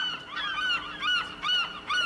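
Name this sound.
goose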